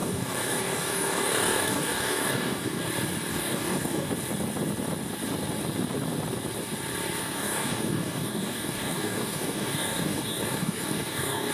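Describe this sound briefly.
Apollo 125cc pit bike's single-cylinder four-stroke engine running as the bike rides along.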